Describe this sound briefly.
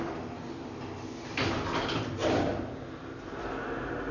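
Doors of a 1980s KONE roped-hydraulic elevator sliding shut.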